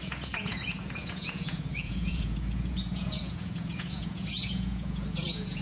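Many caged lovebirds chirping at once: a dense, shrill, rapid chatter of overlapping high chirps.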